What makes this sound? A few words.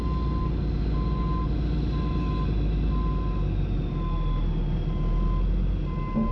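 backup alarm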